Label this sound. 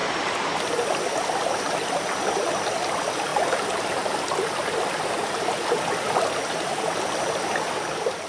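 stream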